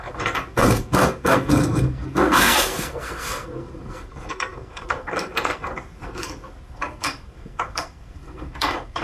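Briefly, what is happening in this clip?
A 3D-printed plastic mount knocking and scraping as it is slid down over a pole and its wing nuts are worked by hand.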